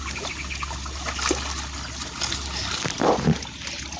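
Hands groping in shallow, muddy ditch water for catfish: small splashes and trickles of water, with a louder burst of splashing about three seconds in.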